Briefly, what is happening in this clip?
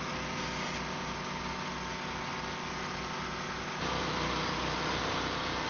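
Small Predator single-cylinder gas engines running steadily with no oil in the crankcase, during a run-to-failure test. The engine note shifts abruptly several times.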